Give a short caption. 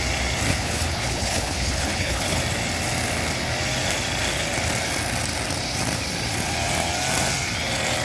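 Echo SRM-230 two-stroke string trimmer running steadily at cutting speed, its line cutting grass.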